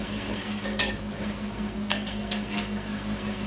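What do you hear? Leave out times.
A few light clicks and clinks as a small glass bottle of lemon extract is capped and handled by a glass mixing bowl, over a steady low hum.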